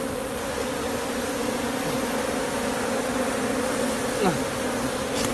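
A colony of wild honey bees, clustered on comb inside a hollow log, buzzing in a steady, dense hum. A brief buzz slides down in pitch about four and a half seconds in.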